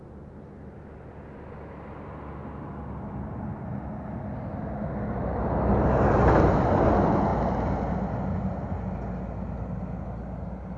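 A truck passing on the road: its engine and tyre noise build to a peak about six seconds in, then fade away.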